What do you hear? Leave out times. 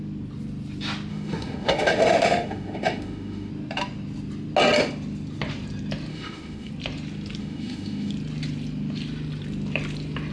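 Drained canned corn tipped out of a tin can into a glass mixing bowl.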